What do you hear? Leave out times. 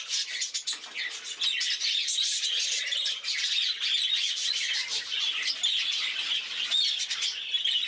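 Many budgerigars chattering together without pause, a dense, loud mix of squawks and chirps.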